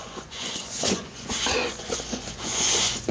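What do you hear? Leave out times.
Dog breathing close to the microphone and chewing on a plush toy held in a hand, with irregular breathy puffs and soft clicks.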